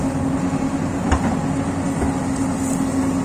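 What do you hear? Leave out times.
Hyundai crawler excavator's diesel engine running steadily under load as it cuts into the hillside, with a steady hum.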